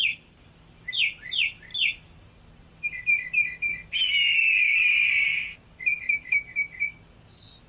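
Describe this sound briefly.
A bird chirping in rapid trills.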